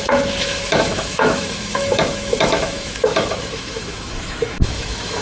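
Wooden spoon stirring chopped onions sautéing in butter in a stainless steel pot, with a soft sizzle and about seven irregular knocks of the spoon against the pot, the pot ringing briefly after some of them.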